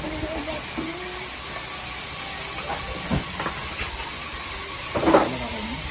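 Pork belly slices sizzling steadily on a grill pan over a portable gas stove. Faint snatches of voices come through, and there is a brief louder sound about five seconds in.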